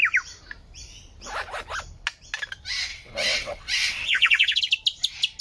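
Superb lyrebird singing: a quick run of whistled notes falling in pitch, then harsh noisy calls, then a fast series of notes climbing steadily higher about two-thirds through, ending in a few spaced sharp notes.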